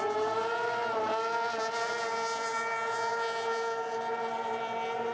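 Racing outboard engines of 750cc Modified Runabout boats running flat out, a steady high-pitched drone with several tones stacked together. The pitch wavers and dips briefly in the first second and a half.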